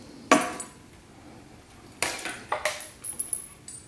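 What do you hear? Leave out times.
Hard scrap parts from dismantled TVs being handled and set down.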